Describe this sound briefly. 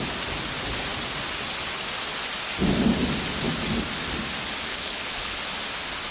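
Steady rain falling through a passing thunderstorm, heard through a phone's microphone.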